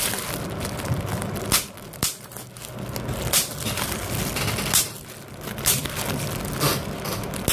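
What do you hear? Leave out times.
Plastic bubble wrap being squeezed between thumbs.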